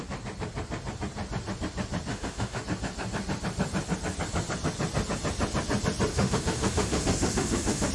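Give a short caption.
Ivatt Class 2MT 2-6-2 tank locomotive No 41241 approaching under steam.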